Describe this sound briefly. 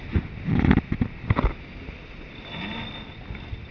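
Wind and sea rushing past a sailing yacht's hull underway, a steady noise.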